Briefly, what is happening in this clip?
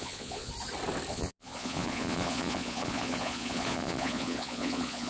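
Outdoor ambience: a steady faint rush like trickling water.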